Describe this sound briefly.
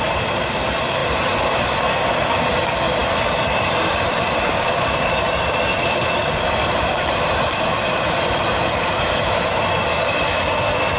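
Battered squid deep-frying in a large wok of hot oil, sizzling steadily.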